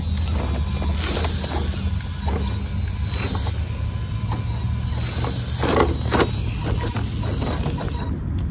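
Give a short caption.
Radio-controlled rock crawler's electric motor and geared drivetrain whining as it crawls over rocks. A thin high whine comes and goes, with scattered clicks of tyres and parts on stone over a steady low rumble.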